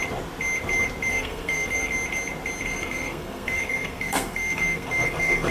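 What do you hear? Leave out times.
Samsung microwave oven keypad beeping as its buttons are pressed over and over: dozens of short, high beeps in quick runs with brief gaps between them.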